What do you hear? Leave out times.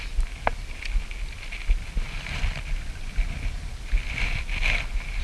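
Shimano Stradic spinning reel being cranked to retrieve a lure, a soft steady whir that swells and fades.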